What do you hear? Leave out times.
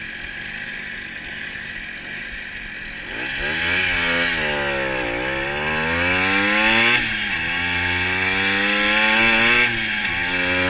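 Fantic TI moped's small two-stroke engine, heard from the saddle.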